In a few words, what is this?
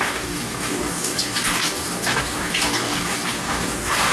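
frying food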